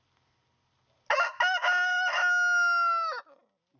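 A rooster crowing loudly: a few short broken notes, then one long held note, the whole crow lasting about two seconds and starting about a second in.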